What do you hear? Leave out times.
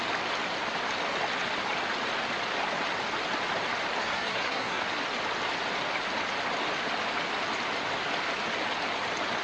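Small forest stream splashing down over mossy rocks in a little cascade, a steady, even rush of water.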